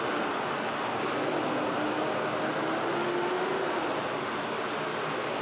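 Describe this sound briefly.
Vacuum cleaner running steadily, a smooth rushing with a thin high-pitched whine.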